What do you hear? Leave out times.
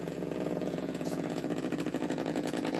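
Duncan Wizzzer spinning top running on a hard tabletop: a steady drone with a rapid buzzing rattle that grows louder.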